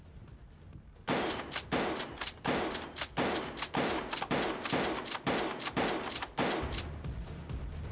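A rapid string of loud gunshot-like bangs, about three a second for some five seconds, starting about a second in, each with a ringing tail. It is gunfire sound laid over a Nerf blaster being fired.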